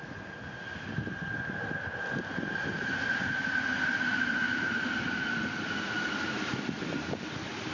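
Electric freight train passing, hauled by two electric locomotives: a high steady whine grows louder, sinks slightly in pitch and fades about seven and a half seconds in as the locomotives go by. It gives way to the lower running noise of the wagons' wheels on the rails, over a bed of road traffic.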